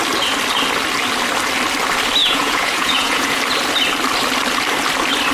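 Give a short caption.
Stream water rushing over rocks, a steady rush with short high chirps scattered through it.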